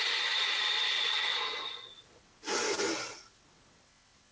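Slow, audible breathing: a long breath out that fades away over about two seconds, then a short breath near three seconds in.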